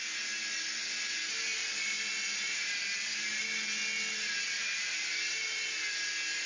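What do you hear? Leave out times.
Small electric Falcon X RC helicopter in flight: a steady high motor whine and rotor whir whose pitch wavers up and down as the throttle changes.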